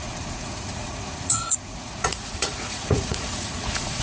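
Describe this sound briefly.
Food frying in a pan.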